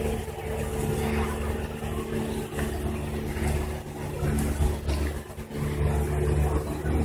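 An engine running steadily, a constant low hum over an uneven rumble.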